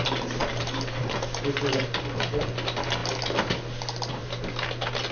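Computer keyboard typing: faint, irregular key clicks, over a low steady hum.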